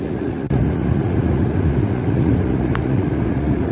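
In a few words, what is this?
background rumble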